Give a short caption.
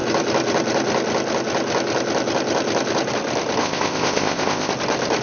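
Brother NV2600 computerized embroidery machine stitching steadily: a rapid, continuous needle clatter.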